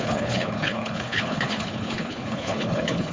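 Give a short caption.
Large John Deere diesel tractor engine running steadily as it pulls gravity grain wagons past, growing louder as it nears.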